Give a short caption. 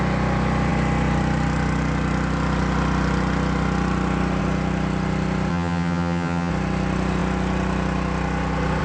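Honda single-cylinder small gasoline engine powering a soft wash pump, running steadily at a constant speed.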